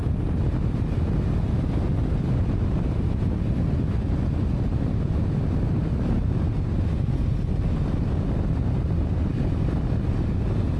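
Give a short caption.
Motorcycle riding.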